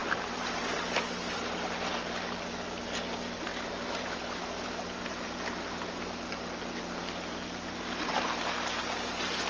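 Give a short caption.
Sea water washing and lapping against shore rocks, with a steady low hum underneath and a few faint clicks.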